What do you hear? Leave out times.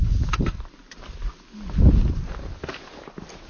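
Hiker's footsteps on rock and gravel.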